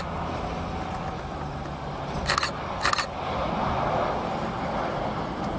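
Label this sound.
jet engine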